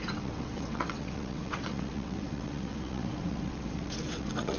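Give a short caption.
A fork cutting down through an Oreo cheesecake bar, the crushed-Oreo crust crunching in short, quiet crackles in two spells, over a low steady hum.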